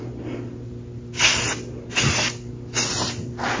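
Aerosol spray-paint can hissing in three short bursts about half a second apart, starting about one and a half seconds in, as paint is sprayed onto a mini bike rim.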